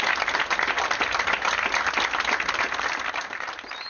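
Crowd applauding, many hands clapping together, fading away near the end.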